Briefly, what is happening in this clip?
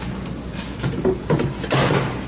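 Handling noises: several short knocks and rustles.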